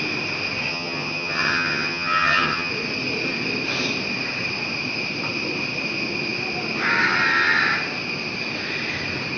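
A steady high-pitched insect drone, with a bird calling twice about one and a half seconds in and again for about a second near the end, and a single faint click about three and a half seconds in.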